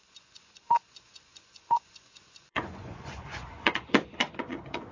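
Film-countdown intro: a short high beep once a second, three times, over a faint fast ticking. About two and a half seconds in it cuts to a long breaker bar working a bolt on a truck's bumper mount, with a run of sharp metal clanks and knocks.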